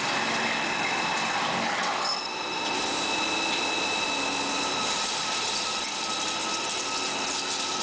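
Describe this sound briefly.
CNC drilling center's spindle driving a 24 mm carbide drill with oil fed through the tool into a stack of four plates. It makes a steady high-pitched whine over cutting noise.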